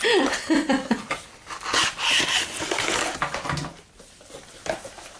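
A brief voice sound, then packaging rustling and crinkling with quick small clicks for about a second and a half as a package is worked open, ending in one faint click.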